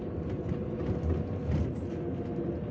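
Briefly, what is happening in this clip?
Ride inside a MAZ-103 city bus: its engine and drivetrain run under the floor, with pitches that slowly fall, over constant knocks and rattles from the body on the road.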